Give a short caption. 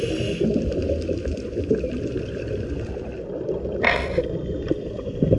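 Scuba diver breathing through a regulator, picked up underwater by the camera over a steady low rumble.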